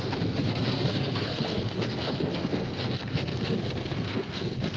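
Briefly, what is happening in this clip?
Cavalry charge: many horses galloping together, their hoofbeats merging into a dense, continuous rumble.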